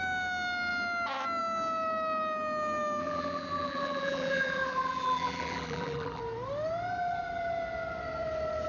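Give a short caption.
Siren of a 2001 Pierce Dash 2000 fire engine wailing as the truck passes.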